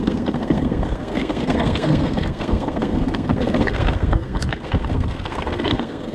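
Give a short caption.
Mountain bike rattling and clattering down a rough, rocky trail, with tyres crunching over loose ground and wind rushing past.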